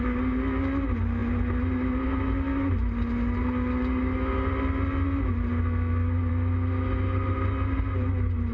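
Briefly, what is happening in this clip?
Renault Clio 3 rally car's four-cylinder engine, heard from inside the cabin, at full throttle: the pitch climbs and drops sharply again and again as it shifts up through the gears.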